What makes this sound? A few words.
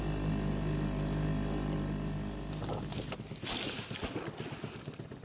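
outboard motor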